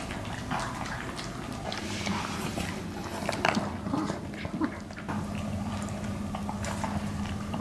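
Small dogs eating dry kibble from bowls: a run of quick crunching, chewing and clicking sounds.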